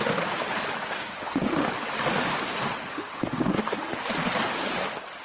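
Shovel scraping and scooping wet slush and water on river ice, in irregular strokes with a few sharper knocks.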